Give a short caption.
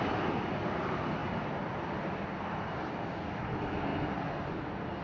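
Boeing 747-400's four Rolls-Royce RB211 turbofans running at takeoff power as the jet lifts off and climbs away.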